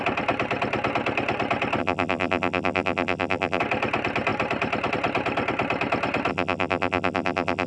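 Small tilling-machine engine running steadily with a fast, even clatter of about ten beats a second. The owner calls the engine smoky and its compression loose.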